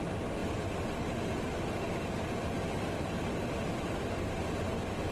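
Steady cockpit noise of a Cessna Citation jet on final approach: an even rush of airflow and engine noise with a low hum underneath.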